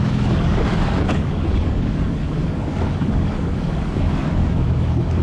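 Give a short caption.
Jet ski engine running steadily, with water rushing past the hull and wind buffeting the microphone.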